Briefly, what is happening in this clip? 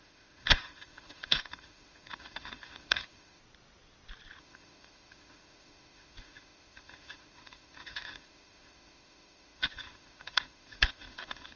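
Irregular bursts of sharp clicks, crackles and scrapes against an underwater camera housing, in four clusters over a steady hiss, as a pike strikes the dead bait in front of the lens.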